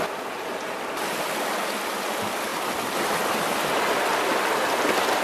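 Shallow mountain stream running over stones, a steady rush of water that grows a little louder after about a second.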